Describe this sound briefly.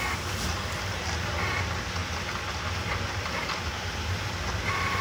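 Stepper motors of a cutting plotter converted to a pen plotter, running as the carriage draws with a marker pen: a steady low hum with about four short, higher-pitched whines as the pen moves.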